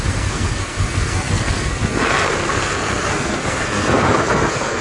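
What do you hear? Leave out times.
Steady rushing wind buffeting the microphone, with water noise, on the deck of a tug underway.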